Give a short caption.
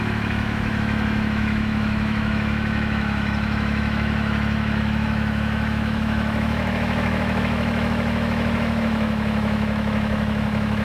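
Kubota BX23S subcompact tractor's three-cylinder diesel engine running steadily while it mows with its mid-mount deck.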